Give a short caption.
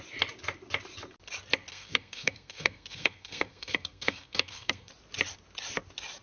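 Kitchen knife slicing shallots on a cutting board.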